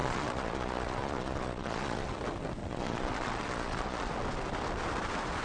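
Steady wind rushing over the microphone of a motorcycle riding at road speed, with the motorcycle's running noise beneath it.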